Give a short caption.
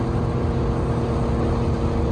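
Speedboat engine running steadily at cruising speed over a constant rush of noise from the moving boat.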